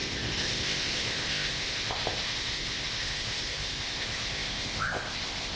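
Steady sizzling hiss of food frying in a pan, with a few soft knife taps on a plastic cutting board as a tomato is sliced.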